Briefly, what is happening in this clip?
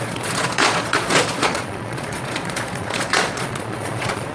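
Plastic packaging bags crinkling and rustling as they are pulled open and a rifle stock is drawn out.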